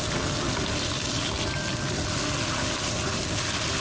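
Chopped greens sizzling steadily as they are stir-fried in a nonstick wok, with a wooden spatula tossing them and knocking against the pan a few times.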